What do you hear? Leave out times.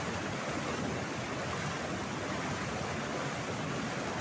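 Steady rush of a fast-flowing, swollen river pouring over rocks.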